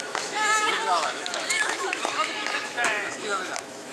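Young footballers' voices shouting and calling to each other across the pitch, with a few sharp knocks in between.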